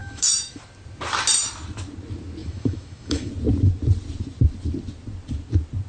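Metal parts and tools being handled: two short metallic scrapes or clinks about half a second and a second in, then a run of dull low knocks and thumps with one sharp click.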